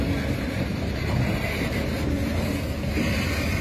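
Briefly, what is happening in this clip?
Steady low rumble of a moving vehicle, with wind buffeting the microphone.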